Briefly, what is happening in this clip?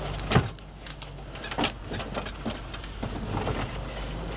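Scattered clanks, clicks and rattles of hand work on a semi-truck seat and its mounting hardware, over a steady low rumble.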